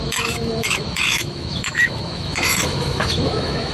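A series of sharp clinks of a bowl and utensils against a frying pan, over the steady bubbling of prawns cooking in sauce.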